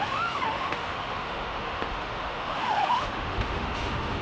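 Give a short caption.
Steady hiss of rainforest background.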